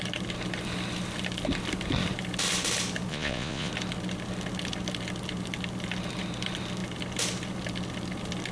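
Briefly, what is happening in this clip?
Underwater ambience heard through an action camera's waterproof housing: dense faint crackling and clicking over a steady low hum.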